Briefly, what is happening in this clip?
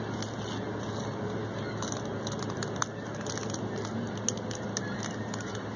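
Steady outdoor background noise with a low hum, under a few faint clicks from small fishing tackle and a folding multi-tool blade being handled.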